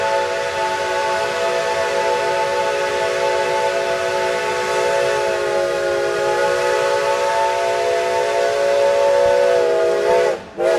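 Shay geared steam locomotive's whistle, a long steady multi-note blast held for about ten seconds. Near the end it is cut off twice in quick succession, the pitch sagging each time, before it sounds again.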